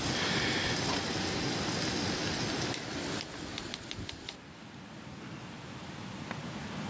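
Steady rushing noise, then a few sharp clicks in quick succession, a spork knocking against the rim of a steel camp pot while serving pasta, about three and a half seconds in. After that the rushing drops away to a quieter, even hiss.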